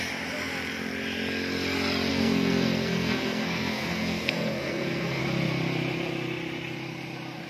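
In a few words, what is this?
tractor engine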